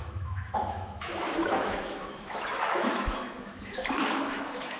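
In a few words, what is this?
wading water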